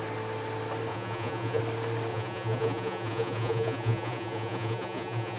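Small boat's motor running steadily under way, a constant drone with a steady hiss over it. It gets slightly louder about a second in.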